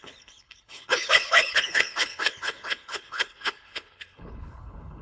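A person laughing in a fast run of high-pitched giggles for about four seconds, then a cut to a steady low hum of room noise.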